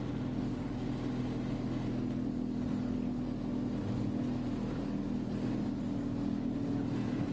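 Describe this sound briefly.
Boat's outboard engine running under way at speed.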